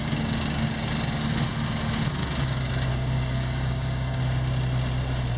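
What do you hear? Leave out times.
SportCruiser light aircraft's Rotax 912 engine and propeller running at low taxi power, heard from inside the cabin.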